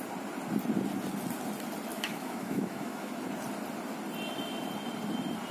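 Steady low rumble of background noise, with a few faint clicks.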